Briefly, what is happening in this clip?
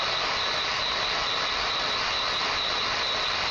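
Lego vibrating-lever engine running on vacuum-drawn air.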